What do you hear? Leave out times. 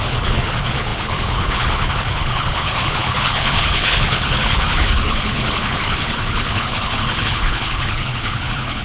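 Steam locomotive whistle blowing a long signal broken into separate blasts, over the steady running noise of a moving train.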